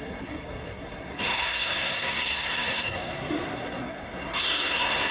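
Freight cars rolling past with a steady rumble, their steel wheels squealing against the rails in two high-pitched stretches: one from about one and a half seconds in lasting a second and a half, and another near the end.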